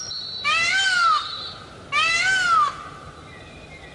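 Male Indian peafowl (peacock) calling: two wailing calls about a second and a half apart, each rising then falling in pitch and lasting under a second, with the tail of a previous call at the very start.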